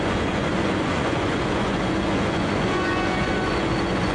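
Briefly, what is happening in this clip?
V/Line N Class diesel locomotive, with its EMD 645 V12 two-stroke engine, running steadily at the platform as a constant loud drone with a low hum.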